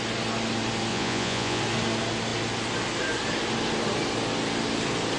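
Steady low hum of an R46 subway train standing at the platform with its doors open, its onboard equipment running, with two held low tones and a constant hiss.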